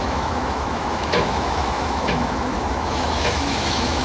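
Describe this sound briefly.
Chicken drumsticks sizzling on a gas grill while being turned with metal tongs, with irregular sharp clicks of the tongs against the grill grates.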